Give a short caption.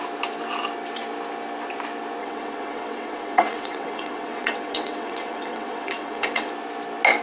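Green silicone serving spoon scooping wet spaghetti casserole out of a slow cooker into a bowl: scattered soft taps, scrapes and wet plops, about a dozen in all.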